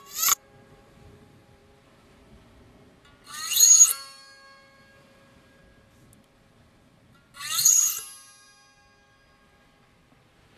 Trachoulas Beach, Gortina, Greece - Baglama slide against the rocks
You can hear a baglama sliding against the rocks, and some sea waves on the background. It was a really hot day.